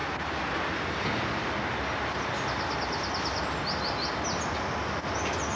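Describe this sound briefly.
Electric multiple-unit train standing at a platform, its equipment giving a steady hum and hiss.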